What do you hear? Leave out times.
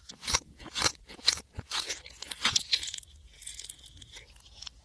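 Close-miked mouth sounds of someone eating: chewing and crunching food, with many irregular crisp clicks and wet smacks.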